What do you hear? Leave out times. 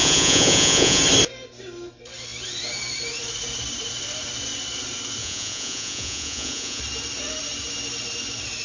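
Small cordless power tool with an abrasive disc whirring as it grinds the painted steel of a kei truck's cab.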